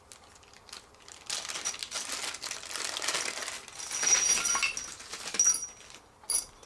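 Small plastic bag of metal hardware crinkling as it is opened and handled, the bolts inside jingling, loudest about three and a half to four and a half seconds in. Near the end a few short clinks as the bolts are tipped out.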